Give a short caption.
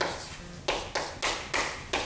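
Chalk tapping on a chalkboard as letters and symbols are written.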